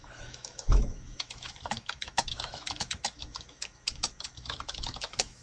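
Typing on a laptop keyboard close to the microphone: a quick run of key clicks lasting about four seconds, after a single loud thump about half a second in.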